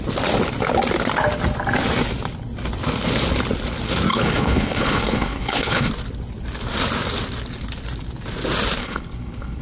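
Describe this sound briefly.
Plastic trash bags and plastic-wrapped meat packages crinkling and rustling as hands rummage through them, with a few sharp knocks along the way.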